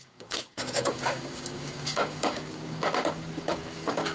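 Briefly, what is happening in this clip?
Sharp clicks and knocks of pine boards being handled and pushed into place in a desk frame.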